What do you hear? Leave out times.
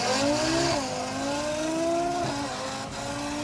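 Drag-racing car under full acceleration.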